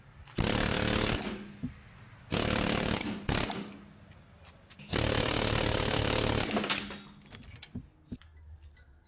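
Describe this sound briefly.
A power tool run in about nine short, loud bursts on the bolts that hold the carbide teeth on a Ditch Witch trencher chain, as broken teeth are taken off and refitted.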